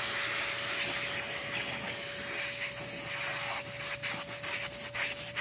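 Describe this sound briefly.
High-velocity dog blower running with a steady motor whine and a loud rush of air. The rush rises and falls as the hose nozzle is worked through a husky's thick coat to blow out the shedding undercoat.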